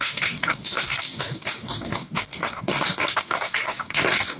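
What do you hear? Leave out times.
Plastic supplement bottle being handled while its cap is worked at with long fingernails: a run of irregular small clicks and scratches.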